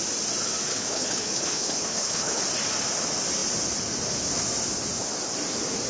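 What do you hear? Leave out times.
Steady rushing hiss with no distinct events, heard from behind glass.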